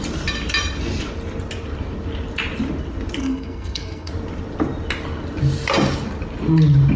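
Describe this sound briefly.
Scattered sharp clicks and cracks of boiled shellfish being shelled and picked apart by hand over glass dishes.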